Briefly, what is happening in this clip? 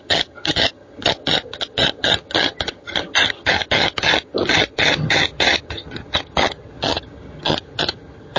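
Harbor Freight Titanium 125 flux-core wire welder's arc crackling in short bursts as a broken 3/16-inch steel mower-deck bracket is welded.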